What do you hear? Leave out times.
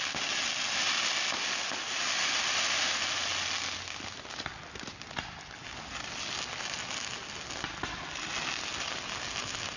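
Fireworks display.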